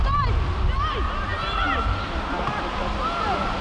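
Distant shouting voices of players calling across a football pitch, with a low wind rumble on the microphone, strongest in the first second.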